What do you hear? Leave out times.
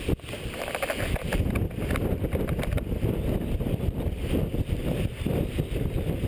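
Wind buffeting the microphone over the rush and splash of white water along a heeled sailboat's hull as it sails fast through choppy waves.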